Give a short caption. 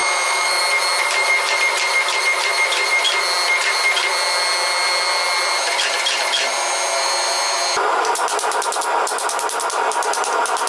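Hydraulic forging press running, a steady machine whir with several held tones and faint ticking as it squeezes a hot billet.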